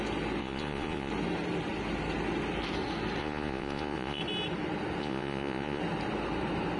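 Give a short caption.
Diesel engines of a JCB 3DX backhoe loader and a Sonalika DI 50 tractor running steadily while the backhoe loads soil.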